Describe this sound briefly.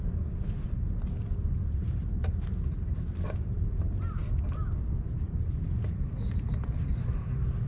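Outdoor park ambience: a steady low rumble.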